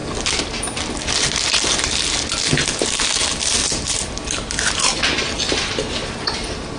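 Crisp seasoned seaweed (gim) crackling faintly as it is handled and folded, then crunching as it is chewed, in irregular short bursts.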